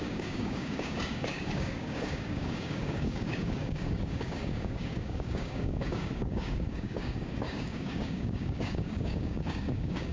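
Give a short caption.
Railway coaches of a steam-hauled train rolling along, heard from a carriage window. The wheels click over the rail joints and pointwork.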